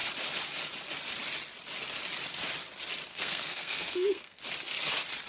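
Black plastic sack and clear plastic bag crinkling and rustling as they are pulled open and handled, with a couple of short pauses.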